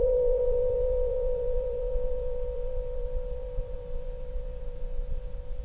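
Yamaha vibraphone's final chord ringing on: several steady pitches slowly die away, and one middle note outlasts the rest.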